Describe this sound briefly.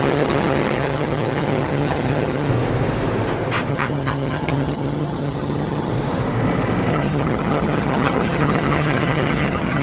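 The steady rush of a drive-thru car wash's water spray and brushes on the car, heard from inside the cabin, with an Australian cattle dog (blue heeler) barking at it now and then.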